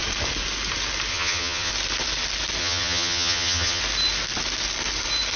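Chopped onion, garlic and ginger frying in oil in a pan: a steady sizzling hiss with small scattered crackles.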